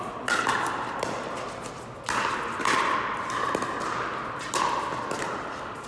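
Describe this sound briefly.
Pickleball paddles hitting a plastic ball in a rally.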